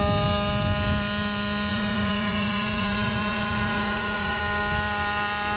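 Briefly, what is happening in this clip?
An internal-combustion hybrid quadcopter hovering, its engine and rotors giving a steady, even drone of stacked tones that holds a constant pitch.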